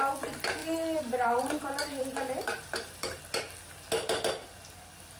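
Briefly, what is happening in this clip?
A spatula stirring food that is frying in a metal pot, scraping and clicking against the pot with a sizzle underneath.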